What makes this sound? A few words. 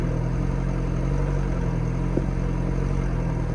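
van engine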